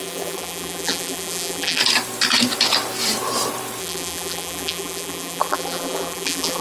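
Computer keyboard being typed on, faint: a quick run of about half a dozen keystrokes about one and a half seconds in, then a few single clicks.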